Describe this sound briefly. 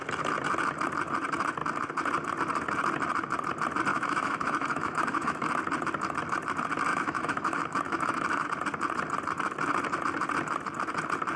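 Small model solenoid engine, converted from a cheap Stirling engine, running at a steady speed with a fast, even clatter. It drives a line shaft and a little dynamo by belts.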